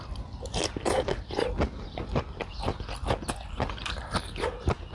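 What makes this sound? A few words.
chewing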